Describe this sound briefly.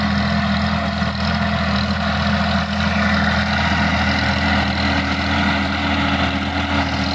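Sonalika DI-50 RX Supreme tractor's diesel engine running steadily as it pulls a tillage implement through the field, growing louder as it comes closer.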